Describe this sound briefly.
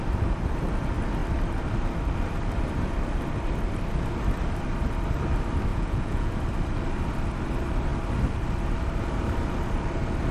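Royal Enfield Classic 350's single-cylinder engine running flat out at about 100 km/h under full throttle, under a heavy, steady rush of wind.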